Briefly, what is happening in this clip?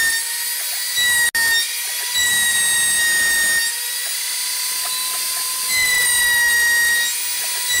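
CNC router spindle running with a 1/4 inch flat spiral bit, cutting into a pine 2x2: a loud, steady high whine.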